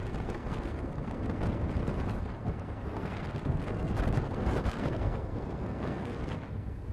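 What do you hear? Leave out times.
Wind buffeting a phone microphone.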